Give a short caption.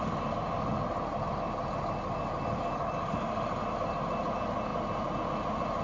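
Diesel engine of a 1992 John Deere 770BH motor grader running steadily. In the later part an evenly pulsed backup alarm beeps over it.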